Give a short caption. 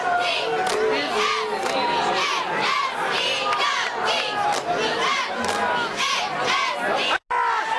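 Crowd of spectators shouting and cheering, many voices overlapping.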